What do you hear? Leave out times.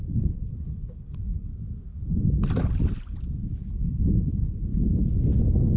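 Wind rumbling on the microphone and water lapping around an aluminium-and-fibreglass bass boat.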